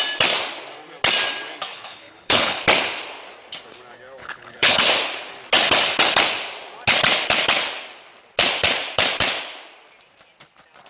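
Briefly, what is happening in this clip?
Handgun shots fired in quick strings of two to four.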